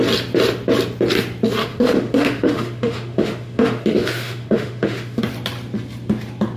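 A wooden spoon scraping and knocking against a mixing bowl as thick batter is worked out of it into a glass baking dish: a quick run of short strokes, about three a second, over a steady low hum.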